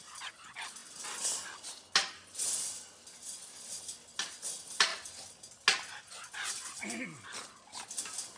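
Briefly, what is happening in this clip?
Micro exotic bully dogs play-fighting, with short barks and yips, and the wire playpen rattling with sharp irregular clanks as they bump into it.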